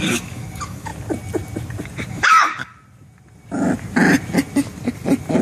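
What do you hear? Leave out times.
Three-week-old chocolate Labrador Retriever puppy growling and barking in play.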